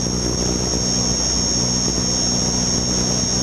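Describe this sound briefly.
Onboard sound of a radio-controlled aircraft in flight: a steady high motor whine over a low propeller drone, with rushing air noise.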